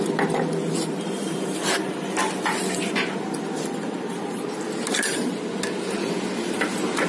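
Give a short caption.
Scattered metal clinks and knocks from a scooter's front hub and brake plate being handled on the stub axle, a few of them ringing briefly.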